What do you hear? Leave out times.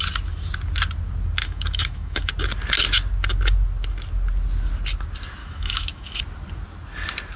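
Irregular clicks, ticks and light scrapes of small chainsaw parts and hand tools being handled during reassembly, over a low rumble.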